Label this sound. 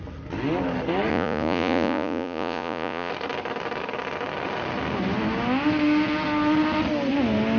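car engine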